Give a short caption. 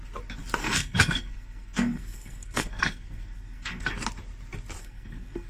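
Metal cobbler's pincers clicking, scraping and tapping irregularly against a shoe's insole as the old cork filler is clawed out.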